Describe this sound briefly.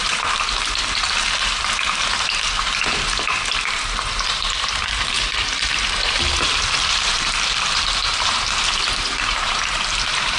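Two whole porgies shallow-frying in hot oil, the oil sizzling steadily with frequent small crackling pops.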